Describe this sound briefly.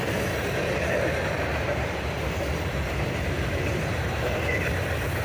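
Freight train cars rolling past close by: a steady, loud rumble and rattle of wheels on rail.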